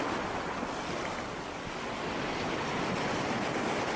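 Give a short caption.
Small waves breaking on a sandy beach.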